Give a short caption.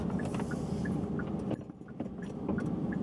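Car engine idling, heard as a steady low rumble inside the cabin.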